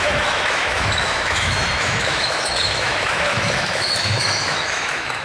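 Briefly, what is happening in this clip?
Basketball game sounds on a hardwood sports-hall court: the ball bouncing, many short high sneaker squeaks, and players' shouts and voices, all echoing in the large hall.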